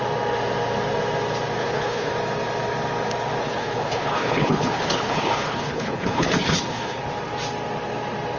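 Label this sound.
hum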